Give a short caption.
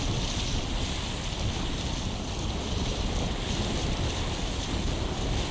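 Wind buffeting the microphone in a steady, fluttering low rumble over the hiss of choppy sea rushing past the hull of a pleasure boat under way.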